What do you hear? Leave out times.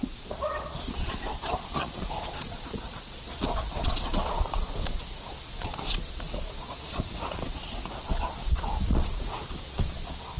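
Two six-month-old puppies, a bullmastiff and a labrador, play-fighting: claws scrabbling and clicking on stone tiles throughout.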